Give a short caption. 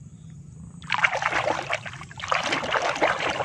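A hand swishing and scrubbing a plastic toy figure under shallow water to wash it clean.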